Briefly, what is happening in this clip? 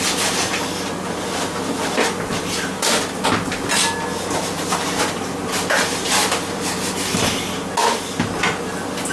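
Dishes and utensils knocking and clinking in a kitchen sink as they are washed by hand: a scatter of separate knocks.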